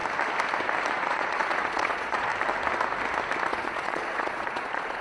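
Audience applauding, many hands clapping together at an even level.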